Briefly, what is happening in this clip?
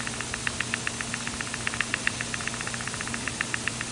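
Steady low electrical hum with a fast, regular ticking that comes and goes in runs.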